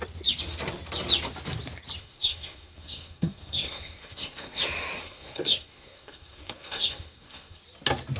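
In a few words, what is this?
bird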